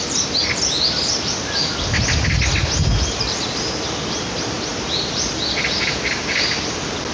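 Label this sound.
songbirds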